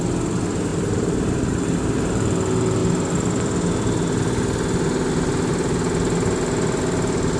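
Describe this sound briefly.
Toyohashi Railway electric train standing at the platform, its onboard equipment giving off a steady hum of several low pitches with a faint high whine above it.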